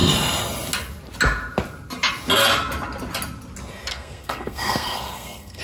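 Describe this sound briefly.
Torque wrench and socket clinking and clicking on the bolts of a Dana 44 ring gear as they are torqued to 135 ft-lb.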